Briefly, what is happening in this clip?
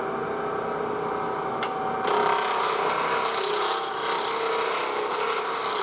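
Spindle roughing gouge cutting a spinning wooden blank on a Jet wood lathe set at about 3,000 rpm, roughing it toward round: a rasping cut over the steady hum of the lathe.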